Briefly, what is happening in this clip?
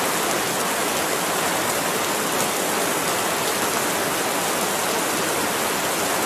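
Steady rain falling, an even hiss that holds without a break or any thunder.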